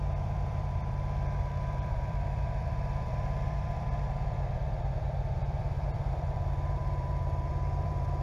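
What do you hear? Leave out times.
Rebuilt Chevrolet small-block 350 V8 idling steadily on its first run after the rebuild. A thin, steady whine runs alongside the engine note.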